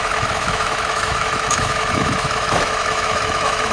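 Engine idling steadily, a constant hum with a low rumble.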